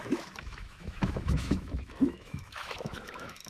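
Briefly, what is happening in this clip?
Water splashing and sloshing beside a kayak in irregular bursts as a hooked bowfin is fought at the boat, with a few knocks of gear against the hull.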